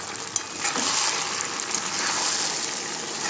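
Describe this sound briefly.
Chili paneer in a thick sauce sizzling in a wok over a high flame as it is stirred with a spatula.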